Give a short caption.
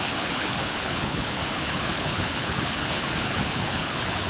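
Small mountain river in flood after heavy rain, its brown water rushing over rocks and low cascades in a loud, steady rush.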